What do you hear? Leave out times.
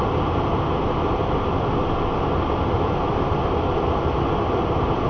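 Steady cockpit noise of a Cessna Citation Encore jet on final approach with landing flaps set: the even rush of airflow and its twin Pratt & Whitney PW535 turbofans.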